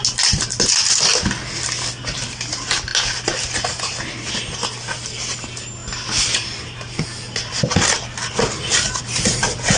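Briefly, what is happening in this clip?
Cardboard Yu-Gi-Oh structure deck box being opened by hand.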